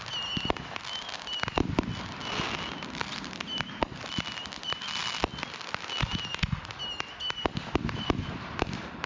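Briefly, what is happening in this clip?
Consumer fireworks going off without a break: rapid pops and crackles of bursting aerial effects.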